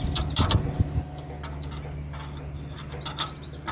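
Metal hand tools clicking and clinking on bolts as a starter motor is fitted to an excavator engine, a cluster of knocks about half a second in and a few more clicks near the end.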